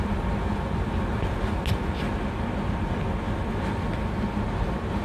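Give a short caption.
Steady low background noise, like a room fan or air conditioning.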